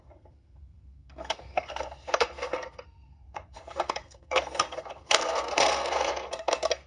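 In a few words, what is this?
toy cars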